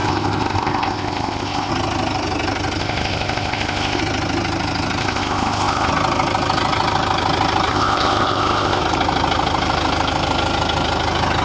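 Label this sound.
tractor engine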